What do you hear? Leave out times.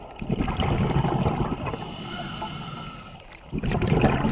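Scuba regulator breathing heard underwater.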